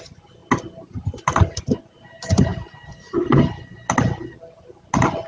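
About a dozen light, irregular clicks and taps, unevenly spaced.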